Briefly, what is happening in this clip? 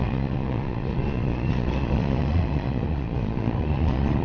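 Double-stack intermodal freight train passing close by at speed: a steady, loud rumble of the well cars with irregular clatter from the wheels on the rails.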